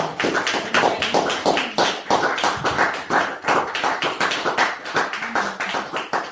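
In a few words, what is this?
applause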